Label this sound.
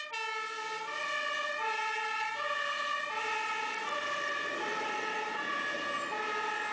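siren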